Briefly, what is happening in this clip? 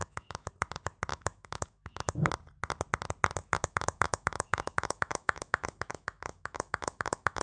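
Fingertips tapping and rubbing close to a sensitive microphone, making a rapid, dense crackle of small clicks.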